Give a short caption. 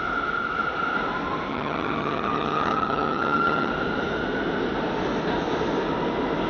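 R179 subway train pulling out of the station.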